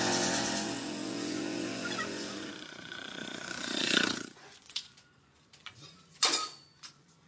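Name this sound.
small engine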